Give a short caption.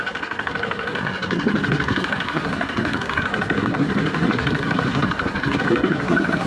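Single-cylinder engine of a two-wheel walking tractor running with a steady knocking beat as it drags its cage wheels through a flooded paddy.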